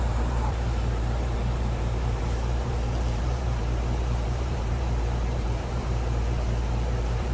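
Borewell-cleaning air compressor running steadily, a low even drone, with the hiss and splash of compressed air blowing water up out of the borewell.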